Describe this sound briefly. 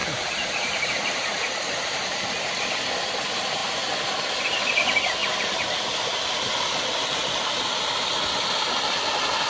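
Water of a small creek cascade pouring into a pool.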